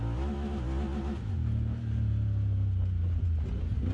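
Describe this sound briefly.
Honda Talon X side-by-side's 999 cc parallel-twin engine running through an aftermarket Evo Performance exhaust, the revs rising and falling several times as the throttle is opened and closed, between stretches of steadier running.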